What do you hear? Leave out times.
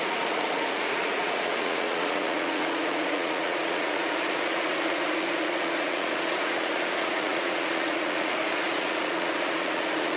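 Steady machine noise in a dyno bay: a constant rushing hum with a few faint tones that waver slightly in pitch, and no revving.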